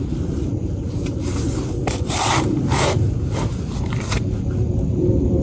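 Steel shovel blade digging into grassy soil, with two scraping strokes in the middle and a few lighter scuffs. A steady low rumble lies underneath.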